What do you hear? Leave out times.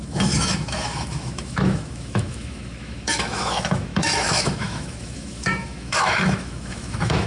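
Metal spoon stirring and scraping spinach rice around a stainless steel pot on the stove, with light sizzling from the pot. A few sharp clinks where the spoon knocks against the pot.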